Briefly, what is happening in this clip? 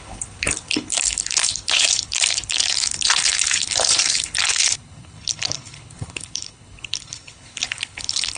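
Close-miked eating: long wet slurps of spicy cream fire noodles, with chewing in between.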